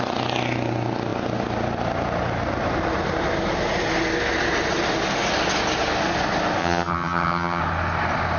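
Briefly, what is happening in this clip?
Straight-piped Scania V8 truck engines running loud and open as the trucks drive along the road, the exhaust note holding and shifting in pitch.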